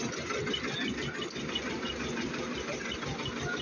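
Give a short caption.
Small engine of a narrow-gauge toy train running with an even, rapid chugging pulse.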